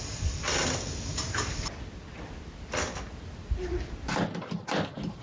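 Kitchen knife chopping through a chunk of Korean radish onto a cutting board: about five sharp knocks, roughly three a second, in the last second and a half.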